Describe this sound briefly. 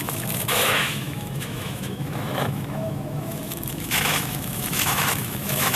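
Hands scooping and dropping handfuls of damp soil mixed with white grit into a shallow tray: irregular gritty crunching and the patter of falling grains, with a few sharper clicks of stones.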